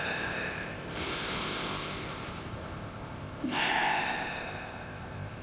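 A karateka's forceful, audible tension breathing during Hangetsu kata: slow, drawn-out breaths, each about a second long, roughly every two seconds, some hissing.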